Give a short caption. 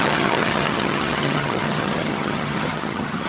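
Mountain creek running over rocks.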